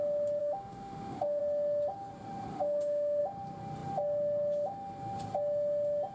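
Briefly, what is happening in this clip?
Railway level-crossing warning alarm sounding a steady two-note signal, a higher and a lower tone alternating evenly, over the rumble and wheel clatter of a passing train led by two CC203 diesel-electric locomotives.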